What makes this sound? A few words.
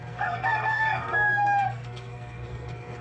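rooster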